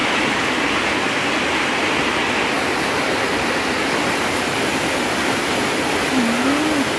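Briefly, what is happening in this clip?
Heavy rain pouring steadily.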